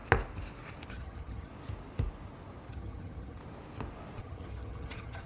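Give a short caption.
Handling sounds of rolling out and cutting puff pastry on a wooden board: a wooden rolling pin and hands rubbing over the dough, with scattered sharp knocks on the board.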